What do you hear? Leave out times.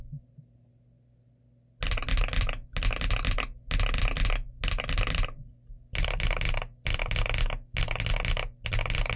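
Typing on a Boyi K104 Pro full-size mechanical keyboard with Boyi Jadeite Green switches and dye-sub PBT Cherry-profile keycaps, close-miked.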